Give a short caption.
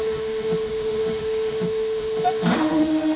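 Stepper motors of a DIY CNC gantry whining in steady tones while the laser head traces letter outlines.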